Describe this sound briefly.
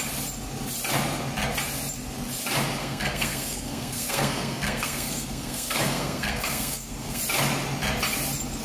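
Fully automatic lunch box forming machine running: a steady hum under a regular cycle of short air hisses and clacks.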